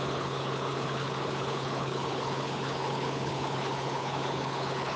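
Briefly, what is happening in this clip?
Steady drone of a helicopter's engine and rotors heard from inside the cabin in level flight: a constant low hum with rushing air noise.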